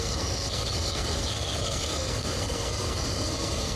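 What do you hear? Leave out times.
Steady low outdoor rumble like distant traffic.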